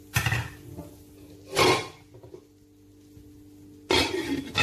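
Metal kitchenware clanking against a cooking pot: five sharp knocks, each with a short ring, the loudest about one and a half seconds in. A steady low hum runs underneath.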